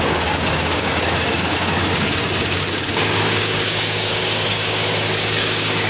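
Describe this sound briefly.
Mahindra 475 tractor engine running under load as it belt-drives a chaff cutter, whose pulleys whirr and blades chop dry fodder stalks. The mechanical noise is loud and steady throughout.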